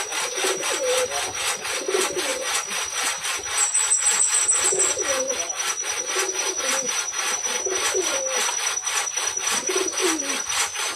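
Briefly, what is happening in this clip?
Hand saw cutting across a wooden pole in quick, even back-and-forth strokes.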